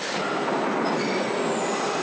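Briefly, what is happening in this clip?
Car body-shop production line: ABB industrial robot arms moving and welding steel car body shells, a steady mechanical noise with faint thin whines.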